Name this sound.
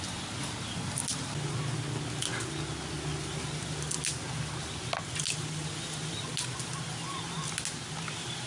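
snapping beans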